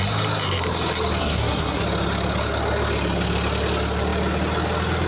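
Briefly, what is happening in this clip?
Heavy diesel engine of earthmoving machinery running steadily, its pitch stepping up or down a few times.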